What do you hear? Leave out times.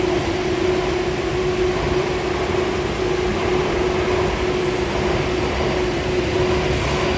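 An 81-725.1 "Baltiets" metro train heard from inside the car as it pulls out of a station and gathers speed.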